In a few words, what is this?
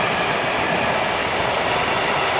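freight train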